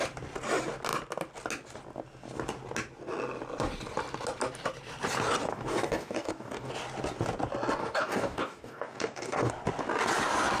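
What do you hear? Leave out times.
Cardboard toy box with a clear plastic window being opened by hand.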